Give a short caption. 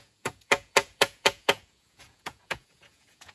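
Machete chopping into a green bamboo pole.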